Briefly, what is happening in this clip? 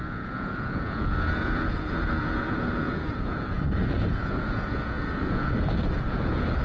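A 125 cc single-cylinder Bajaj Pulsar motorcycle accelerating hard from a standing start through the gears, heard from on board, with wind rushing louder as it nears top speed.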